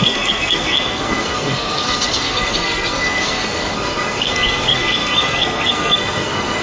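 Songbird singing in woodland: a short phrase of about eight quick, repeated downward-sliding notes, sung at the start and again about halfway through, with another bird's higher chirps in between. Faint outdoor hiss under it, with a thin steady whine.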